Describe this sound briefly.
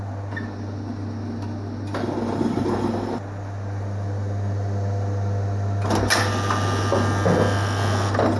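Mendes 90 Bowlingo pinsetter running with a steady hum.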